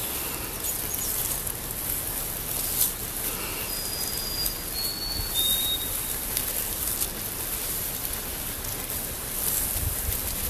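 White-throated sparrow singing: three long, clear whistled notes about four seconds in, each held at one pitch and each a little lower than the one before. Beneath it there is a faint steady outdoor hiss with a few soft clicks.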